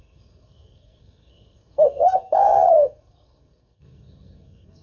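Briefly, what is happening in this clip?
Female spotted dove cooing again and again.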